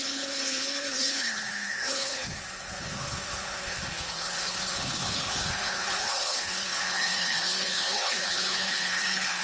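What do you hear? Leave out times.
Nitro RC truck engine revving high.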